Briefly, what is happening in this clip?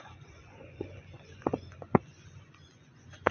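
Footsteps on dry leaves and twigs.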